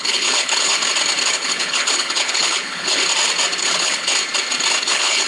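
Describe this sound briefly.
KitchenAid electric hand mixer running with a single beater to whisk eggs in a small glass bowl: a steady high motor whine with a fast, rough clatter of the beater.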